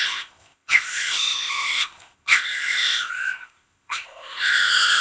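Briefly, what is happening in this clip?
Dog vocalising.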